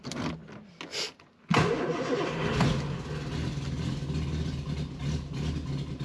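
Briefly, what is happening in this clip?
A few short knocks.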